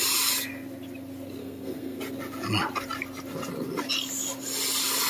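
A fearful feral cat hissing at a gloved hand, one short hiss at the start and another near the end.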